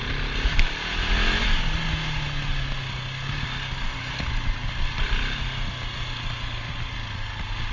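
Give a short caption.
Husqvarna 701 Enduro LR's single-cylinder engine running as the bike rides along at a steady pace, heard from on board.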